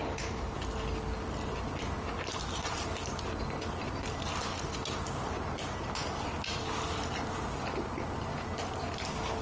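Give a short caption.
Close-miked chewing of a Krispy Kreme glazed donut: soft mouth sounds with many short, scattered clicks.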